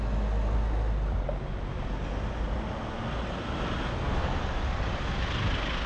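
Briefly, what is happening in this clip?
City street traffic noise from passing vehicles.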